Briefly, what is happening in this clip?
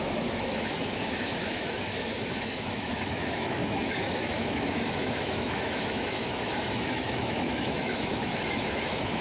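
High-speed express train of a WAP-7 electric locomotive and LHB coaches passing close by.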